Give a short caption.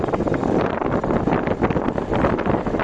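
Wind buffeting the microphone of a moving motorcycle, a loud irregular rushing with gusts, with the bike's engine and road noise underneath.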